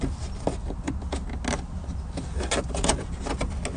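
Plastic interior trim on a Toyota 4Runner's rear headliner being pulled and worked loose by hand from its push-in clips: a run of small irregular clicks and creaks.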